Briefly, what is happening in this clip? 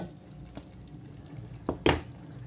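Metal spoon scraping and knocking against an aluminium wok while stirring chicken adobo in its sauce.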